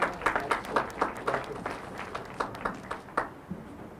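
Audience applauding with hand claps, the clapping thinning and dying away about three and a half seconds in.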